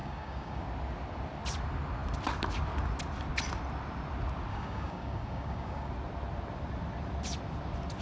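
Tennis racquet striking the ball: a sharp loud hit about two and a half seconds in and another near the end as a serve is struck, with fainter ball hits and bounces between them. A steady low rumble of background noise runs underneath.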